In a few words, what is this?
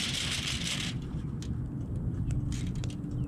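seasoning shaker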